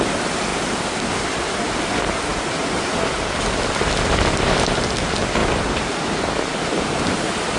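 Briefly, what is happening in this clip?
Heavy hurricane rain and gusting wind, a steady rushing noise.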